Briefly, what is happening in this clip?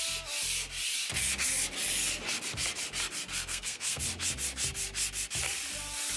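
Sandpaper rubbed by hand over a bare wooden board in quick back-and-forth strokes, a continuous scratchy rasp.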